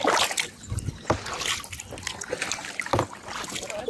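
Kayak paddles dipping and splashing in the water, a few irregular strokes.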